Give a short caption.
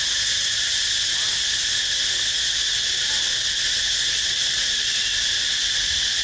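Steady, shrill drone of insects in chorus, unbroken throughout.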